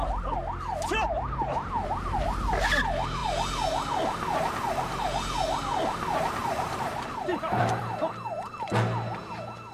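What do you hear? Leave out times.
Police car siren wailing in a fast yelp.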